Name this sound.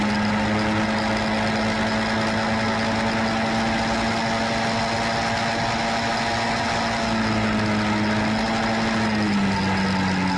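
quad engine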